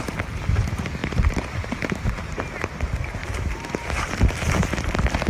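Heavy rain pouring down, a steady hiss crowded with sharp drop ticks.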